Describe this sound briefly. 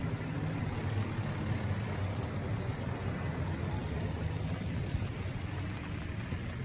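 Fire truck's diesel engine running steadily, a deep, even drone.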